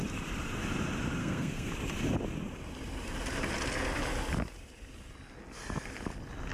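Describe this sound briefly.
Wind buffeting the microphone over the rumble of mountain bike tyres on a dirt trail at speed, with a few sharp clacks from bumps.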